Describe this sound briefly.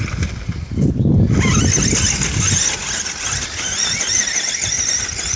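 Radio-controlled monster truck's electric motor and gears whining at a high pitch, the whine wavering up and down with the throttle.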